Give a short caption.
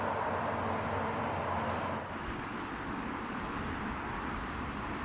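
Jet noise from a Kawasaki P-1 patrol aircraft's four turbofans. It grows steadily louder as the aircraft moves along the runway.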